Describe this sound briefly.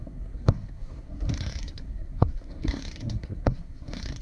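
Ratcheting torque wrench clicking in repeated strokes as oil pan bolts are run down and tightened to 132 inch-pounds.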